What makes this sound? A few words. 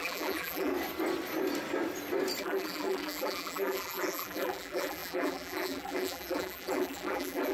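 model train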